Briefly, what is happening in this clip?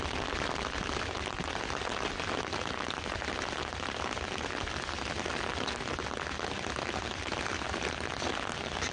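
Steady rain falling on an umbrella held overhead: a dense, even stream of small drop hits over the hiss of rain.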